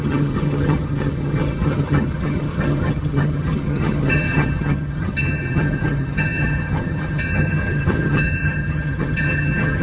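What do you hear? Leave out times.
Steam train running, with a steady rumble, wheel clatter and hiss.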